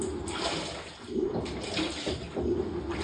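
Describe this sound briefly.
Samsung top-load washing machine on a quick wash cycle.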